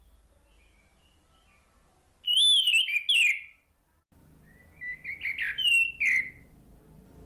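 Orange-headed thrush singing: two loud phrases of rich, gliding whistled notes, the first about two and a half seconds in and the second about five seconds in, with faint soft twittering before them.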